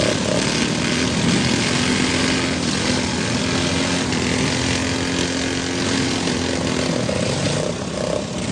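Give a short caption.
Several pro-modified riding lawn mower engines running together, their pitches rising and falling as they rev.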